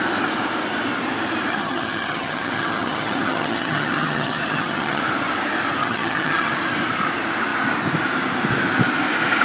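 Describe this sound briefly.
Freight train of container and swap-body wagons passing, a steady rumble with wheels clattering over rail joints.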